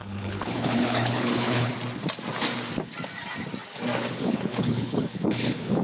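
Electric arcing from short-circuited power lines: a steady buzzing hum, first from an overhead line, then from a downed live line arcing on a wet street, broken by sharp cracks about two and a half and five and a half seconds in and ending in irregular crackling.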